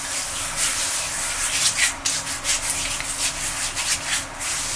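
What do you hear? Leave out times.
Hands rubbing pre-shave cream into beard stubble.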